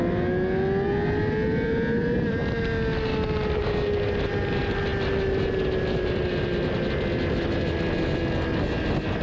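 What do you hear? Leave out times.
Sport motorcycle engines on the move.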